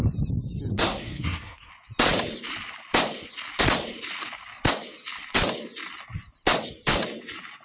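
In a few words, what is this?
rifle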